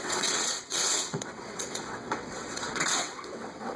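Wrapping paper being crinkled and torn off a boxed present by a small child's hands, in a few short rustling rips.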